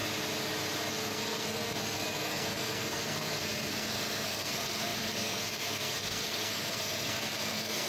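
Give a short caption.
TOS WHQ 13 CNC horizontal boring mill running: a steady motor hum and whine over a mechanical noise.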